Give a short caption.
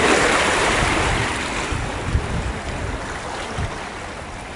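Sea water washing and splashing against the boulders of a rock breakwater, with wind buffeting the microphone.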